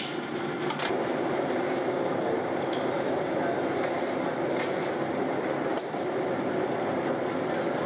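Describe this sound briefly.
Gear hobbing machine running steadily as its hob cuts the teeth of a steel motorcycle sprocket under flooding coolant, a constant mechanical drone with scattered sharp metallic clinks.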